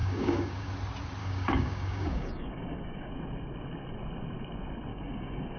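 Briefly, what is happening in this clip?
Wooden spatula stirring chicken pieces in a stainless steel pot.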